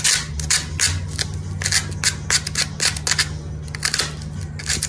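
Quick, irregular scraping strokes, several a second, as rust is rubbed off a small metal suspension part by hand. A low steady hum runs underneath.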